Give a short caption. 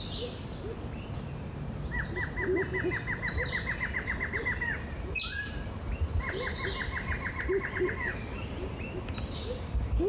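Tropical forest birds calling: many short, low hooting notes, two rapid trills, and a steady high whine behind them.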